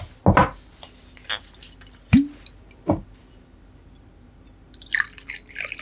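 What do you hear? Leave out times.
Cocktail-making sounds at a wooden bar: a series of separate knocks and clinks of a glass jar and a steel jigger, with short stretches of liquid noise.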